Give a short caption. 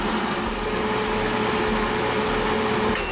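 Air fryer running after being set to cook.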